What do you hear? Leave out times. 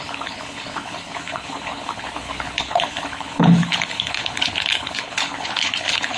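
Fish curry boiling in an aluminium wok.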